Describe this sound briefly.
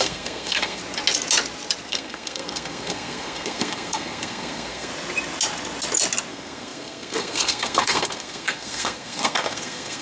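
Scattered sharp clicks and knocks of hard plastic parts as a Canon PIXMA MP287 printer's scanner unit is worked loose and lifted off its plastic chassis.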